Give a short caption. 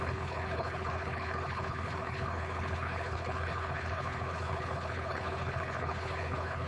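Diesel engine of an abra, a wooden Dubai Creek water taxi, heard from on board: a loud, steady low drone with fixed hum tones, holding one speed throughout the crossing.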